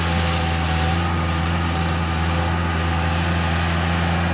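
Bobcat 763 skid-steer loader's diesel engine running steadily at constant speed while the loader digs a ditch.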